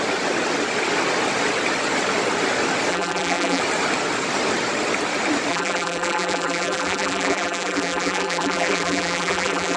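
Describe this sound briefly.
Heavy rain pouring steadily onto banana leaves and dense trees: an even, unbroken hiss of drops on foliage.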